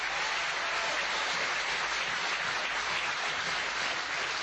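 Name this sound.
applause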